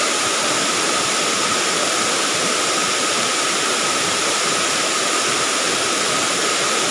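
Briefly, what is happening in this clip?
A curtain waterfall and shallow river rapids rushing, an even, unbroken noise that holds steady throughout.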